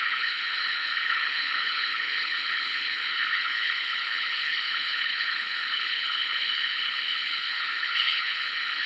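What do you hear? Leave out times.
Forge burner running with a steady hiss while a workpiece heats in it.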